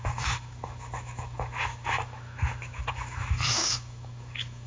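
Fingertip rubbing pencil shading into drawing paper: faint, scratchy friction with small ticks. About three and a half seconds in comes one short, loud puff of breath.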